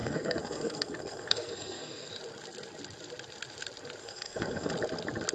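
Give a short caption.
Underwater sound of a scuba diver's regulator breathing.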